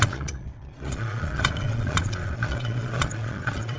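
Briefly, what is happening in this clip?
Electric drill spinning the crankshaft of a Rotax 467 two-stroke twin snowmobile engine to crank it over without it firing.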